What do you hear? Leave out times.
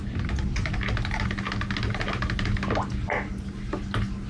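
Stick blender motor pulsed in short bursts.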